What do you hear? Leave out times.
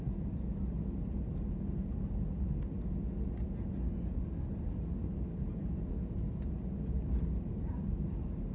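Steady low rumble of an airliner heard from inside the cabin as it taxis after landing.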